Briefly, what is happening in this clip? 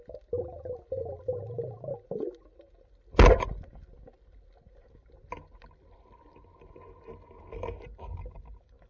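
Muffled underwater sound from a camera below the surface: a wavering hum with gurgling water noise, broken by four loud, sharp knocks.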